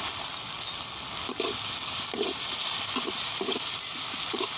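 Chopped onions sizzling in oil in a metal wok, with a steel spatula stirring and scraping the pan in a series of short strokes from about one and a half seconds in.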